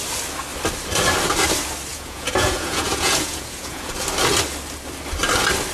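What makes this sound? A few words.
handling noise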